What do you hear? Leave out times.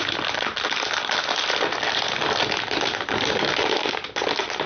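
A clear plastic packaging bag crinkling as hands crumple and press it: a dense, near-continuous crackle.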